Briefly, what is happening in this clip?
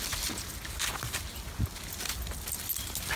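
Footsteps of a person and leashed dogs walking on a dirt trail strewn with dry leaves.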